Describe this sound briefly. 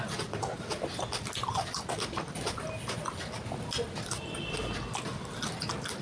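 Close-miked chewing and biting of raw salad vegetables, crisp cucumber among them, with many irregular sharp crunches and wet mouth sounds.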